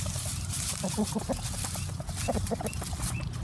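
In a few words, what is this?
rooster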